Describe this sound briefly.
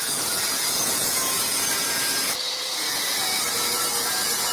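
Angle grinder with a cutting disc cutting through a steel square tube.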